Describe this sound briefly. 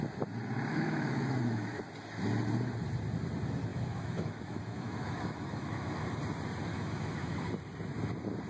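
1979 Ford Bronco's V8 engine revving as the truck works through the woods.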